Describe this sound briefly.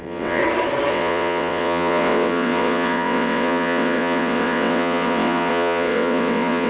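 Countertop blender puréeing roasted tomatoes, jalapeño and garlic into salsa.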